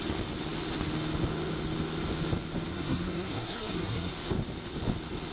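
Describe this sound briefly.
Suzuki Hayabusa's inline-four engine running under way, its pitch holding fairly steady with small rises and dips, mixed with wind and road noise at the fairing-mounted microphone.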